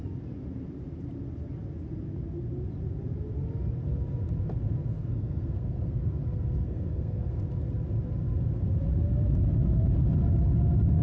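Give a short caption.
Boeing 777's turbofan engines spooling up to takeoff thrust, heard from inside the cabin.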